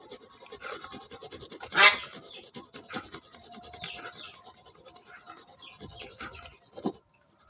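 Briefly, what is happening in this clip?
Onion being rubbed on a small metal hand grater.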